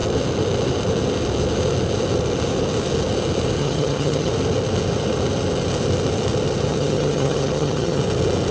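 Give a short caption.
Self-shielded flux-cored welding arc burning steadily and without breaks on .035 in. NR-211-MP wire. The machine is at its factory-recommended wire feed speed and voltage, with the torch travelling too slowly along the joint.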